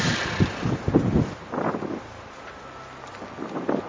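Wind buffeting the microphone outdoors, strongest at the start, with a few soft low thumps in the first second and a half.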